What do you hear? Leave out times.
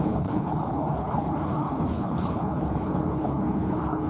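Dennis Dart single-deck bus on the move, heard from inside the saloon: engine and drivetrain running steadily with a steady hum, over tyre and road noise. Light rattles of the interior fittings come and go.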